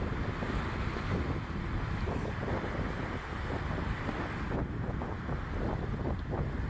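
Brisk sea breeze blowing across the microphone over choppy water: a steady rushing wind noise with the wash of small waves beneath it.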